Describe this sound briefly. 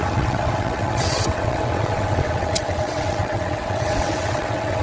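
Car engine idling with a steady drone, broken by several separate bursts of hissing as the hose of a refrigerant can is fitted to the A/C low-pressure port. The hissing is refrigerant escaping at the coupling.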